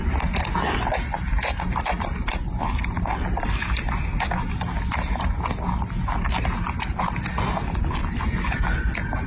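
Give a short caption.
A baby macaque chewing grapes with its mouth full, making rapid, irregular wet smacking and clicking sounds.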